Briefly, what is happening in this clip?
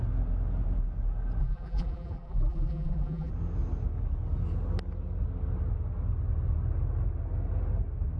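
1976 Chevy C50's 350 small-block V8 running steadily at a low idle with the PTO engaged, driving the hydraulic pump that works the rollback bed.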